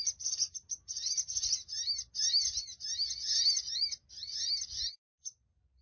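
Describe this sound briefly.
Olive-backed sunbird calling: rapid, high-pitched chittering twitters repeated in long runs.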